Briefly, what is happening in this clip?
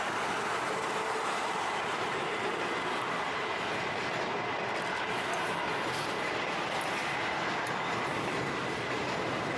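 Double-stack container cars of a CN freight train rolling steadily across a steel deck truss bridge: a continuous rumble of wheels on rail with scattered clicks.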